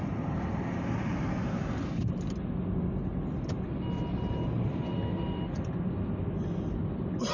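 Steady road and tyre noise inside a moving car's cabin, with a soft knock about two seconds in and two faint short tones around the middle. A man coughs near the end.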